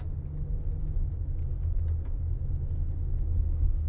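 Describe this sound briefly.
Car driving on a wet road: a steady low rumble of engine and tyres, with scattered short clicks and taps now and then.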